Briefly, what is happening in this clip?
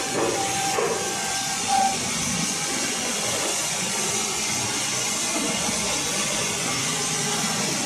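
Air-cooled spindle of a 3-axis CNC router running and cutting a wood panel: a steady high hiss over a low hum.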